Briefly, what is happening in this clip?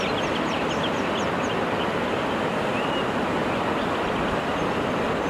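Steady rushing outdoor background noise, with faint bursts of rapid, high bird chirps now and then.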